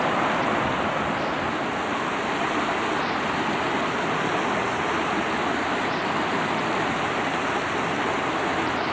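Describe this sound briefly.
Shallow creek water running steadily over a gravel bed.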